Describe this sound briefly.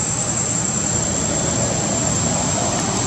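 Outdoor ambience: a steady high-pitched insect drone over a low, wavering rumble.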